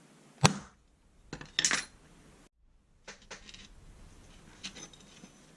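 Ball-pein hammer striking a punch on a steel plate: one sharp, ringing metal blow about half a second in, then a few more quick metallic knocks. Later come lighter clinks of the steel plate being handled.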